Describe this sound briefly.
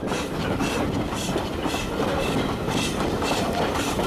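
Steam-hauled train running along, heard from a carriage window: a steady rumble and rush of the moving coaches with repeated clicks of the wheels over the rails.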